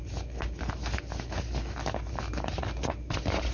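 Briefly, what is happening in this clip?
Shiny vinyl of a small inflatable elephant being squeezed and rubbed by hand: irregular rubbing, scraping and crinkling with many short clicks.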